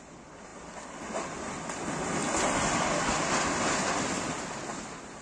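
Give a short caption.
Boiler-house smokestack brought down by an explosive charge: the blast's noise dies away.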